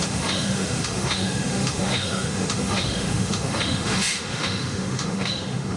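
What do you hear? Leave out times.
Locomotive bell on an MLW RS-3 diesel ringing over and over, each stroke leaving a ringing tone, over the steady running of the locomotive's diesel engine.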